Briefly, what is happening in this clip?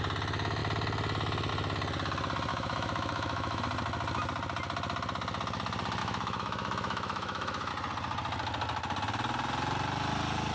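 Shrachi 9 HP single-cylinder diesel power weeder running at working speed while it tills soil.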